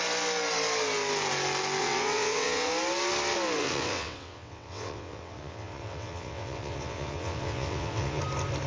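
A naturally aspirated pulling truck's engine, run through open exhaust stacks, screams at full throttle under load at the end of a pull. Its pitch sags as it bogs, then climbs briefly before the revs drop off sharply about four seconds in as the throttle is released. It settles into a rough, lumpy idle.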